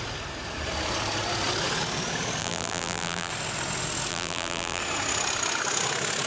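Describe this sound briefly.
Class 37 diesel locomotive 37419's English Electric 12CSVT V12 engine working hard under power as it hauls the train away, heard from an open coach window.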